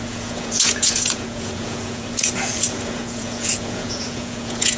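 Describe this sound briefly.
A sanding stick is rubbed in quick back-and-forth strokes over the tip rail of a Silverite metal Dukoff saxophone mouthpiece, smoothing the rail.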